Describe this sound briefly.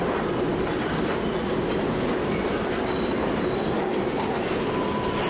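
New York City subway train running underground, with a steady rumble and clatter of wheels on rail.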